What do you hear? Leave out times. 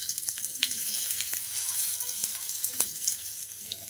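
Stuffed okra pods sizzling in hot oil in a kadai on a low flame: a steady hiss with scattered crackles.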